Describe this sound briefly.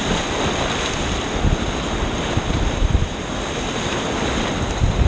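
Whitewater rapids rushing and churning around a kayak, with uneven surges and short splashes as the paddle strikes the water, and wind noise on the microphone.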